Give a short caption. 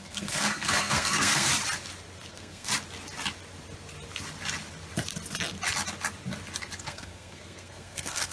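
Folded origami paper crinkling and rustling in the hands in short, scattered crackles.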